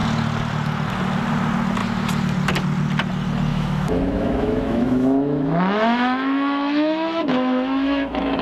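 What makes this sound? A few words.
car engine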